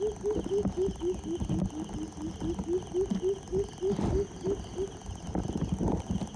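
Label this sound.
junglefowl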